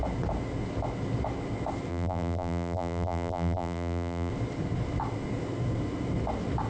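Key-click sounds of a Samsung Windows 8 tablet's on-screen touch keyboard, one short tick per tapped key: a quick, uneven run of about a dozen taps, a pause of about a second, then a few scattered taps near the end.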